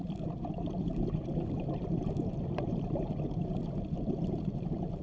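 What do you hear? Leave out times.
Scuba diver breathing through a regulator underwater.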